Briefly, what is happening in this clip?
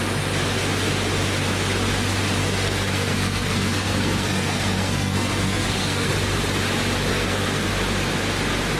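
Steady machinery din of a circuit-board recycling plant: an even rushing noise over a constant low hum, unchanging throughout.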